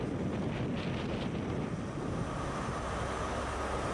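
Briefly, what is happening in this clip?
Diesel InterCity 125 (HST) trains at a station. First a rushing noise as a power car moves past, with wind on the microphone.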